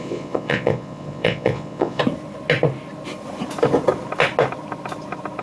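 Sharp clicks of the controls on a home-built bench power supply's control module being worked by hand to change the output voltage: about a dozen clicks, many in quick pairs, with a louder pair about four and a half seconds in.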